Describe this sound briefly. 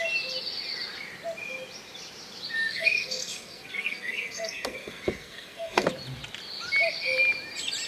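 Several songbirds singing and chirping in a steady run of high, quick calls.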